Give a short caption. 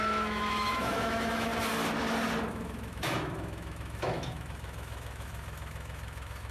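Ford farm tractor engine idling while its front loader handles a steel sawmill carriage, with scattered metal clanks as the carriage is set onto the track.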